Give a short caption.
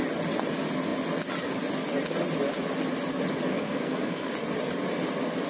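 Chicken 65 pieces deep-frying in hot oil in an iron kadai, the oil sizzling and bubbling steadily.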